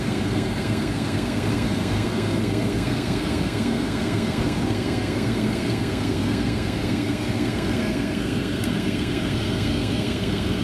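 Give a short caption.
Jet airliner cabin noise on final approach: a steady drone of the engines and rushing air, heard from inside the passenger cabin.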